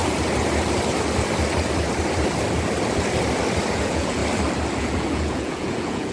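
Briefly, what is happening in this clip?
Floodwater in a swollen river rushing and churning over and below a low bridge, a steady noise of fast-flowing water.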